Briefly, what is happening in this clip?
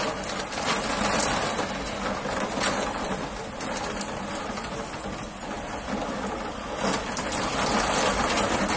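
Hail pelting a window pane.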